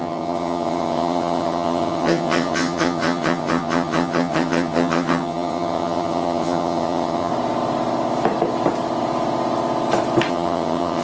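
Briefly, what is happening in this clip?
Hammer tapping wood shims in behind a door jamb: scattered taps.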